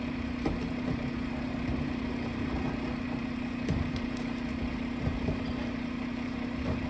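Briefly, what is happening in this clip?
Rear-loading recycling truck's engine running steadily at idle, with a constant low hum.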